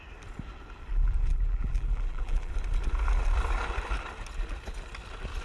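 Wind buffeting the open microphone of a GoPro mounted on a moving land yacht: a heavy low rumble, with a rushing hiss that swells about three seconds in.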